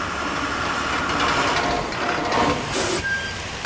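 School bus running, a steady engine and rattling noise, with a brief hiss about three seconds in and a sharp noise near the end.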